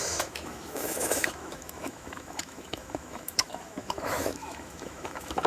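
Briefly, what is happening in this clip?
Noodles being slurped and chewed, with several short slurps.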